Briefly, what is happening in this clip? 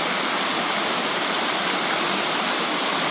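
A stream of running water rushing steadily.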